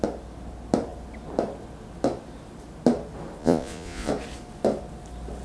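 About eight light, sharp taps of a marker against a whiteboard, roughly one every two-thirds of a second, stopping about a second before the end.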